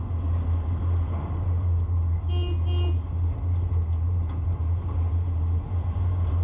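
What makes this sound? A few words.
vehicle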